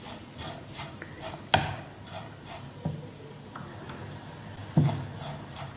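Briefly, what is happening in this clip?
Wooden spatula stirring and scraping a dry shredded chicken masala in a frying pan, with scattered knocks of the spatula on the pan.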